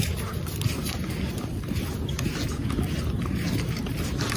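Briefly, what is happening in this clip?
Footsteps crunching through fresh snow: irregular crisp crunches over a low rumble.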